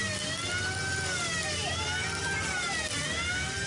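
A siren wailing, its pitch sweeping up and down about once a second, over a steady low rumble.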